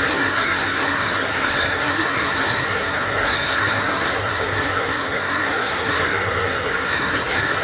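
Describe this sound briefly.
Car driving at highway speed: steady tyre and road rush with a low engine hum and a faint high-pitched tone that comes and goes.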